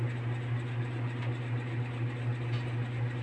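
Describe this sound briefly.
LPG gas stove burner running on a low flame under a covered aluminium rice pot, a steady low hum that does not change.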